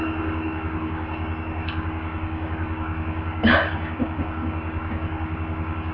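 Steady low electrical or fan-like hum with a faint high tone over it. About three and a half seconds in comes one short breathy burst, a woman's brief laugh, followed by a few faint small sounds.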